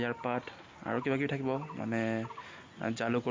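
A man's voice speaking in short phrases, with one drawn-out, held sound about one and a half seconds in.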